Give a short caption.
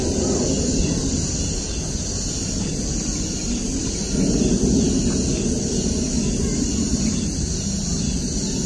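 Insect chorus.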